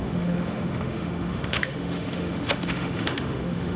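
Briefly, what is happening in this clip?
Supermarket ambience: a steady low hum, with scattered light clicks and crinkles from a plastic blueberry punnet being picked up and from the cloth tote bag and its contents moving while walking.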